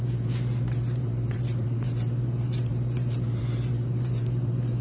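Baseball trading cards being slid and flipped through a stack in hand, a series of light, irregular swishes and scrapes, over a steady low hum.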